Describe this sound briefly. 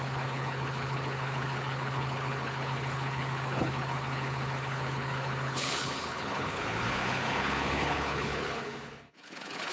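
CCC rear-loader garbage truck idling steadily while carts are tipped into its hopper.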